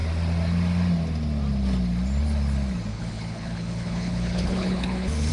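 Moving vehicle's engine and road noise, a steady low drone whose pitch dips and shifts a few times as the vehicle changes speed.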